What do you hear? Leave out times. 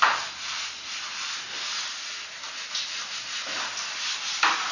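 Scrubbing on the steel of a stainless steel bulk milk tank, with scattered knocks and clicks.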